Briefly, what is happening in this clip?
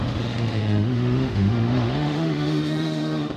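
Rally car engines revving hard through gear changes, their pitch rising and falling.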